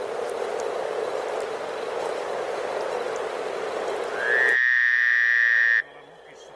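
Dense chorus of many breeding frogs calling together, a continuous mass of low overlapping croaks. About four and a half seconds in, a loud steady high tone lasting about a second and a half covers it and cuts off abruptly, leaving the chorus much fainter.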